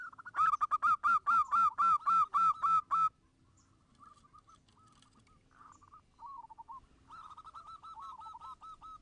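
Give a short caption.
Zebra dove (perkutut) cooing in phrases of rapid, staccato notes.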